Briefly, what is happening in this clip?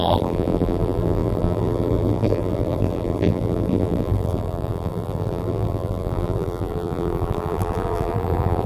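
Engine of a light flatbed truck running at low road speed while it hauls a tracked combine harvester.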